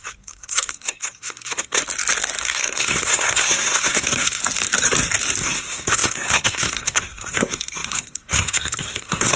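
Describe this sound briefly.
Foil wrapper of a Kinder Surprise chocolate egg being peeled off by hand.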